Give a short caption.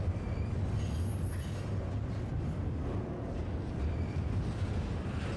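Double-stack container train rolling slowly past, its steel wheels running on the rails with clicks and wheel squeal.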